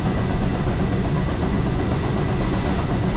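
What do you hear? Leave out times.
Grain auger running steadily as it empties a soybean bin, with a thin high whine over the machine noise.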